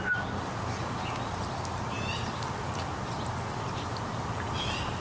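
Two quick high kissing clicks, a call to bring a dog over, then a steady low outdoor background with a few faint chirps.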